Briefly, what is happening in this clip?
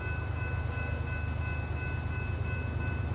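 Freight train led by GE diesel locomotives approaching, its low engine rumble growing steadily louder. Steady high-pitched tones sound throughout.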